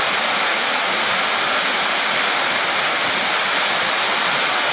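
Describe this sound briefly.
Heavy rain falling on a sheet-metal roof, a steady, even rush.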